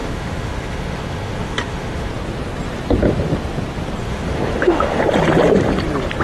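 Kayak paddle stroke: a single knock about three seconds in, then the paddle blade dipping and splashing in the water, with drips and gurgles, for about two seconds near the end.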